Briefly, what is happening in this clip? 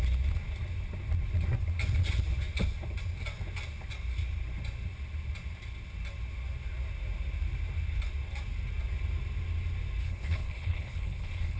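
RC scale crawler driving over a rough trail, heard through its own onboard camera: a steady low rumble of chassis vibration and motor with occasional small clicks and rattles.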